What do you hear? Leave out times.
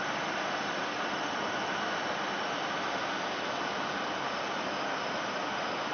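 Airbus A330 airliner running during pushback.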